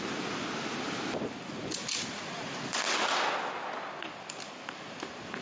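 Open-air background noise with a few faint clicks, then a sudden burst of noise about two and a half seconds in that lasts about half a second and dies away.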